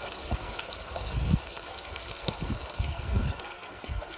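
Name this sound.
river water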